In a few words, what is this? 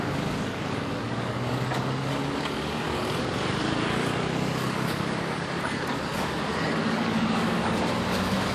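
bus horn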